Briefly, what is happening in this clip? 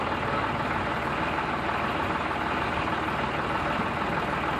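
Ford 3600 tractor's engine running steadily, driving the Krpan forestry winch as it hauls a log in on its cable.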